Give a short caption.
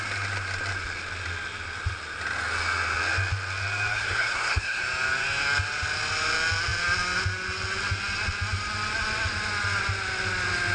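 Two-stroke racing kart engine heard from an onboard camera, rising in pitch as it revs up along the straights and dropping off into the corners, over and over.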